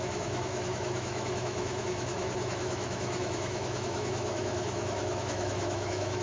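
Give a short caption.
Barcode sticker making machine running with a steady, even hum of motors and rollers.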